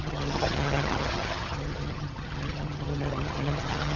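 Boat engine running steadily under the rush and splash of sea water along the hull, around a gaffed yellowfin tuna held against the side.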